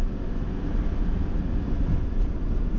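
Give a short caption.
A van driving, heard from inside the cabin: a steady low engine and road rumble, with a few short knocks scattered through it.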